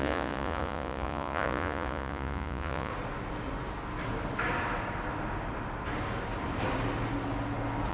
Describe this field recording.
In der U-Bahn station Rüttenscheider Stern. Der Klang einer ein- und ausfahrenden U-Bahn auf beiden Gleisseiten. In the subway station Rüttenscheider Stern. The sound of subways driving in and out the station on both sides of the tracks. Projekt - Stadtklang//: Hörorte - topographic field recordings and social ambiences